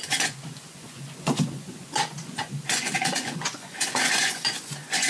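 Small metal craft tools clinking and rattling against each other as they are rummaged through, in irregular bursts of clicks.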